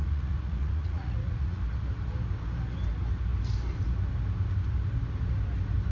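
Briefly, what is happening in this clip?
Steady low rumble of a moving passenger train heard from inside the coach as it pulls away from a station and gathers speed.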